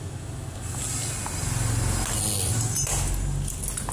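Handling noise: a short rustle and several light clicks as wire leads and small metal parts are handled on an opened electric kettle base, over a steady low rumble.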